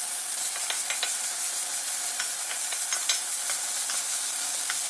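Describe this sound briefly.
Rice sizzling as it is stir-fried in a nonstick wok, with a wooden spatula scraping and tapping the pan.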